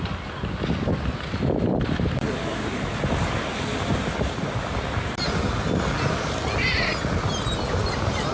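Wind rushing over the microphone by the sea, with a few seagull calls in the second half.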